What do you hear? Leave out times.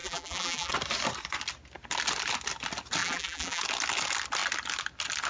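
Plastic bags and bubble wrap crinkling and rustling in irregular spells with short pauses between, as wrapped parts are handled and unwrapped.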